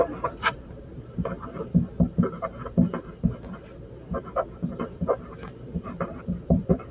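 Pen writing on paper: faint, irregular short scratching strokes as words are written out.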